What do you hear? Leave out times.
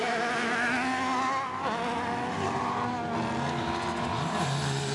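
Several autocross buggy engines revving hard together on a dirt track. Their pitches rise and fall as the drivers work through the gears and the throttle.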